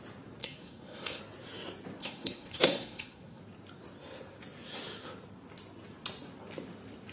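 Close-miked eating sounds: chewing, lip smacks and sticky rice worked between fingers, heard as a string of soft clicks with the sharpest about three seconds in. A short breathy hiss comes about five seconds in.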